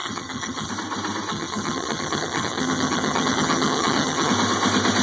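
Yamaha TW200's single-cylinder four-stroke engine idling steadily with an even beat. Its valve lash is freshly set, and it runs with no valve ticking or other odd noises.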